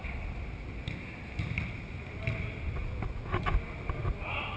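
Football game on artificial turf: players' footsteps and ball kicks as a scatter of short sharp knocks, the loudest a quick double knock about three and a half seconds in.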